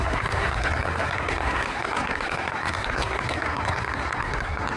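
Audience applauding: many hands clapping steadily and densely throughout, welcoming an award recipient to the stage.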